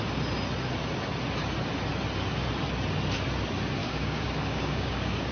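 Bakery machinery running steadily: a constant low motor hum under a continuous rushing noise, with a couple of faint clicks.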